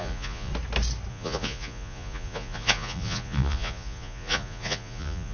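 Tarot cards being handled and dealt: a run of irregular sharp clicks and light slaps as cards are flipped and laid down.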